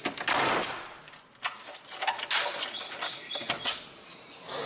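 Wooden door being unlocked and opened: a key and bunch of keys clicking and rattling in the lock and the knob turning, with a string of short clicks and knocks.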